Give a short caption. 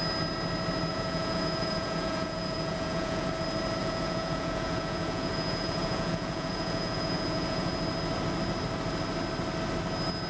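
Bell 206B-3 JetRanger III helicopter in flight, heard from inside the cabin: the Allison 250 turboshaft's steady high whine over the dense, even noise of the rotor and transmission.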